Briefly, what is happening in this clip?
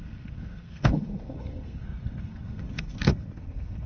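Lapierre Zesty mountain bike rolling down a dirt singletrack: a steady rumble of wind on the microphone and tyres on dirt.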